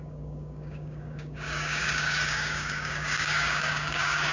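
Model train caboose wheels rolling along metal track as the car is pushed by hand, starting about one and a half seconds in and swelling and easing. It is being run over the freshly joined track sections to check for smooth running.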